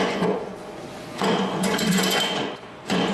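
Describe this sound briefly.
Hand-cranked single-punch tablet press running, its flywheel and punch mechanism clattering with a steady hum.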